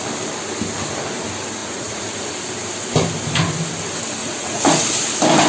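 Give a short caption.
Chopped carrots and green beans sizzling in hot oil in a metal kadai, a steady hiss.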